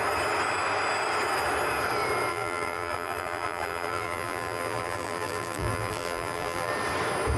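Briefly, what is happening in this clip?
3 kW air-cooled GMT CNC milling spindle, driven by a Fuling inverter, running with a steady whine.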